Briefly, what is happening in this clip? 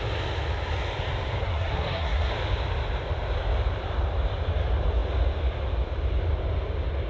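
Gulfstream business jet's twin turbofan engines running close by as it taxis, a steady roar with a high whine.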